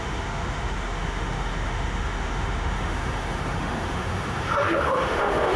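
Amtrak ACS-64 electric locomotive and train approaching along the Northeast Corridor tracks. A faint high hiss comes in about halfway through, then the rush of the oncoming train grows steadily louder over the last second and a half.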